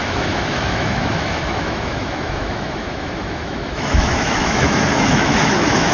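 Steady low rumbling noise; about three and a half seconds in there is a thump, and a brighter hiss joins it.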